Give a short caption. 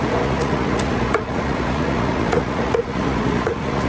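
Large meat cleaver chopping raw chickens into pieces on a thick wooden chopping block: sharp knocks at irregular intervals, sometimes several in quick succession, over a steady background hum.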